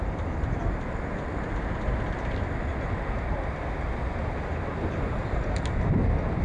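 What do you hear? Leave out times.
Steady low rumble of wind and rolling noise from a moving bicycle, mixed with traffic on the adjoining highway.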